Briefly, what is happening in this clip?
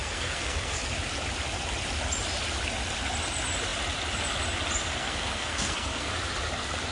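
A shallow rocky creek flowing over stones, a steady rushing trickle over a low rumble.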